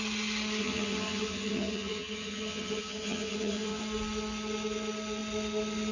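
A steady electrical hum with a high hiss over it, made of one low held tone with fainter higher tones, that cuts off abruptly near the end.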